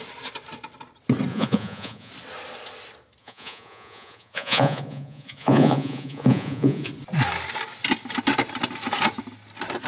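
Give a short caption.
Galvanized sheet-metal dryer duct being handled and fitted into place: irregular knocks, scrapes and rattles of thin metal, in uneven clusters.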